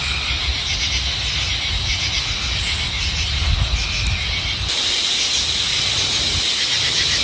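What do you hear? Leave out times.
Night-time insects chirping in repeated pulsing trains over a faint steady high trill.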